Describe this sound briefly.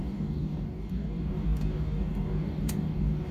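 Jet airliner cabin noise while taxiing: a steady low rumble with a constant hum, and a few faint clicks.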